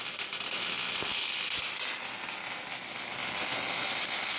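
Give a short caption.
Wire-feed (MIG) welding arc on steel, a continuous crackling sizzle that swells and eases slightly as the bead is laid.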